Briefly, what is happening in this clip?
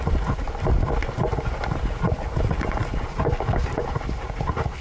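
Dense, irregular knocking, thumping and rubbing from a head-mounted camera being jostled with each stride of a walking Siberian Husky.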